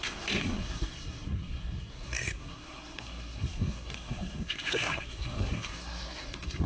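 Steady low rumble of wind buffeting an action camera's microphone, with scattered clicks and crunches from gear being handled on the ice. About two and a half seconds in there is a brief high ping.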